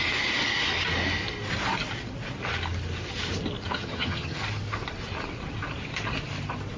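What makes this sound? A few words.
eating noodles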